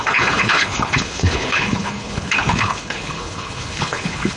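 Dogs play-wrestling on concrete: irregular light clicks and scuffles of their claws and paws.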